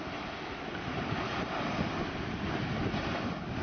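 Small waves washing onto a sandy beach, with wind buffeting the microphone as a steady, uneven rumble.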